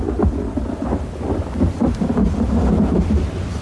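Thunderstorm ambience: thunder rumbling over steady rain.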